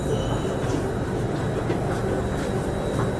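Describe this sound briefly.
Interior noise of a Singapore Circle Line MRT train pulling into a station.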